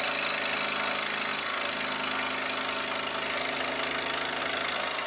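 Scroll saw running, its reciprocating blade cutting through a wooden board: a steady, dense mechanical buzz.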